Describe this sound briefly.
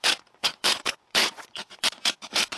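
Work on dismantling a tyre from a bolted beadlock wheel.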